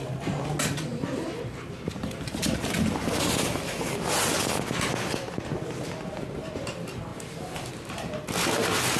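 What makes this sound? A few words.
play tunnel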